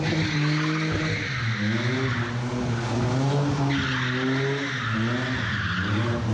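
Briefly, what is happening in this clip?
BMW E30 coupe's M30B35 straight-six revving up and down repeatedly as the car is thrown around.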